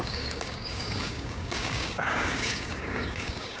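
Broad bean tops being snapped off by hand among rustling leaves: a few light sharp clicks. A louder short sound comes about two seconds in.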